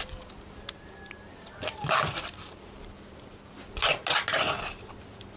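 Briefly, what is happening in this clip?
Metal tongs scraping and clinking against a clay bowl while scooping out tamale filling: a few scattered scrapes.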